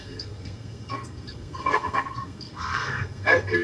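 Indistinct voice from a phone speaker playing back a short dialogue sound clip. It is faint and broken up at first and louder near the end.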